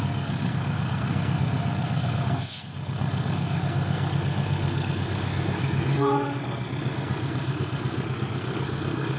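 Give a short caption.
A diesel locomotive hauling a container freight train runs past with a steady low engine drone.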